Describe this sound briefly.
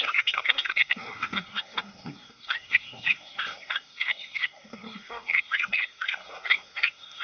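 Male yellow-vented bulbul calling in fast chattering runs of short, sharp notes, broken by brief pauses: the rapid rolling 'ropel' call.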